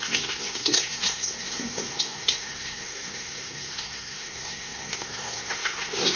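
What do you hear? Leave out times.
Water tap running into a sink.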